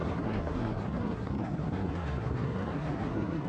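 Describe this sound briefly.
Steady wind noise on a motorcycle rider's microphone at riding speed, with the bike's engine and road noise underneath.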